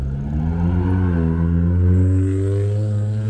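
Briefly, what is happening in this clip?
A motor vehicle engine in passing road traffic accelerating.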